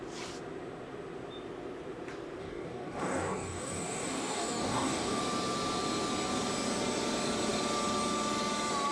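Clausing Metosa CNC1540 lathe's 10 HP spindle drive under a CNC test program. The spindle starts about three seconds in and spins up with a rising whine, then holds a steady high whine over the machine hum. Near the end the pitch shifts as the program changes spindle speed.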